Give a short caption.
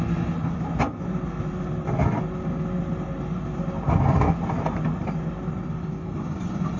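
Crawler excavator's diesel engine running steadily, with repeated clanks and scrapes as the bucket works against rock and soil.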